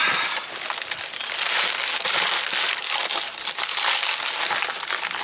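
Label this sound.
plastic bag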